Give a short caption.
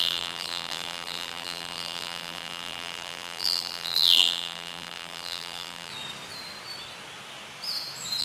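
A songbird singing.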